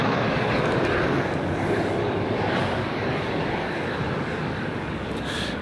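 Porsche Boxster S 3.2-litre flat-six idling steadily through its twin exhaust, growing gradually fainter.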